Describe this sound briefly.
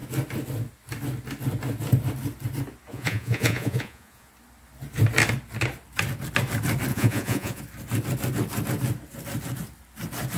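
Fresh corn cob scraped back and forth over a flat metal grater, a rhythmic rasping of kernels being grated off the cob.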